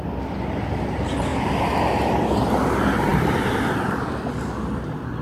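A car passing on the street, its tyre and engine noise swelling to a peak about two and a half seconds in and then fading away.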